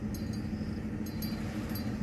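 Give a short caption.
Steady low road and engine rumble inside the cabin of a 2008 Jeep Grand Cherokee Laredo driving slowly at about 15 mph, with a few faint light clinks now and then.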